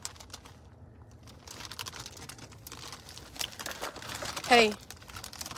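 Crinkly plastic snack bag of Cheetos Puffs being handled and squeezed by a small child, with irregular soft crackles. A short voice sounds once about four and a half seconds in.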